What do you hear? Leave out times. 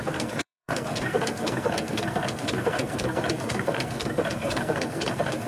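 Burrell Gold Medal Tractor steam engine running steadily, its crosshead, connecting rod and valve gear clattering in a fast, even rhythm.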